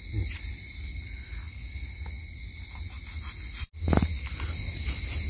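Crickets trilling steadily as two high unbroken tones, over a low rumble of handling noise and light rustling in dry leaves. The sound drops out for an instant about three and a half seconds in, followed by a short soft thump.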